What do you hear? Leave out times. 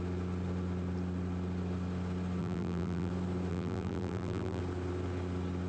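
Cabin sound of a De Havilland Canada Dash 8 Q400 in its climb after takeoff: its Pratt & Whitney Canada PW150A turboprops and six-blade propellers make a steady, loud, deep propeller drone with evenly stacked overtones over a rushing noise.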